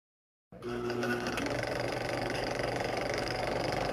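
A small machine running with a fast, even clatter, starting suddenly about three quarters of a second in after a moment of silence.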